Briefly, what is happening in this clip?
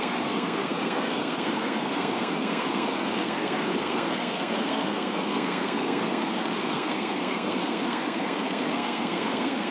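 Water gushing from a row of large pump-house outlet pipes into a concrete channel: a steady, loud rush of falling water.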